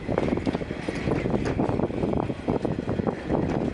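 Narrow-gauge steam train hauled by 2-10-2 tank locomotive 99 7238-1 moving along the track: a steady low rumble with dense, irregular clatter from the carriages running past.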